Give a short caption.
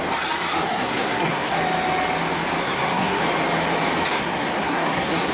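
CNC lathe turning a brass bar under flood coolant: a steady rushing hiss of coolant spray and cutting over the low hum of the running machine.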